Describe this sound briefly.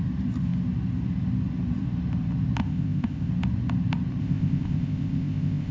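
Steady low background rumble that holds at one level throughout.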